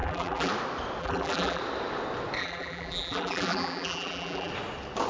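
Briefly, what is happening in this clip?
Squash rally.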